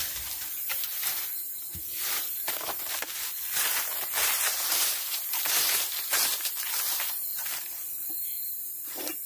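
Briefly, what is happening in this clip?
Rustling and scraping of cardboard and dry leaf litter being handled.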